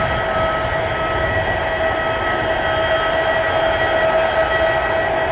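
Steady turbine whine from a parked Airbus A340-600's auxiliary power unit, several high tones held over a constant rush.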